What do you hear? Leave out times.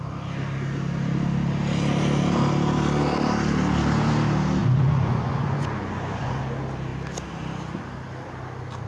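A car drives past.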